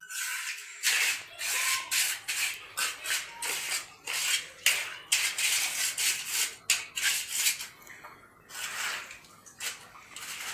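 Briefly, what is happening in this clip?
Steel mason's trowel scraping and spreading wet cement mortar, in many short, irregular strokes with a few brief pauses.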